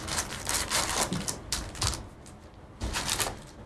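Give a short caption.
Trading-card box and packs being torn open by hand: a run of rips, crinkles and rustles in irregular bursts with short pauses between.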